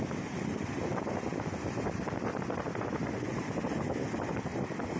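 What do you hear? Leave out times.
Strong wind buffeting the microphone in irregular gusts, over the wash of choppy sea waves breaking against a concrete-slab and rubble shore.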